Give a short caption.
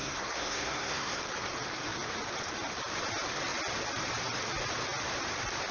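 Creek water sheeting and running down over a bare rock face, a steady, even rush of flowing water.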